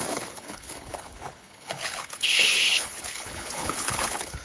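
A short, loud hiss of water spraying from a hose, lasting about half a second midway, with faint rustling and clicks around it.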